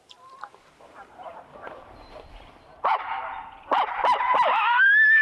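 Imitation coyote howl blown into cupped hands as a locator call to get turkeys to gobble: a few sharp yips and barks, then a long howl that rises and is held on one note.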